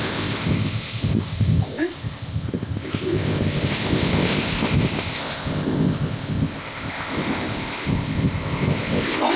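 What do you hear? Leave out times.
Small sea waves breaking and washing up the sand at the shoreline.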